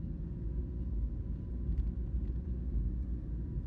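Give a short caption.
A car driving along a paved road, heard from inside the cabin: a steady engine and tyre rumble, with a few faint clicks.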